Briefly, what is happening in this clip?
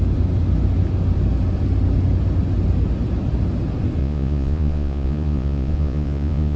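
Steady road and engine noise inside a moving vehicle's cabin at highway speed.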